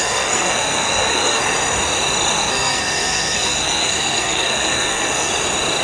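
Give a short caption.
Rainforest insects trilling steadily in several high, pulsing tones, the ambience of a Central African tropical forest.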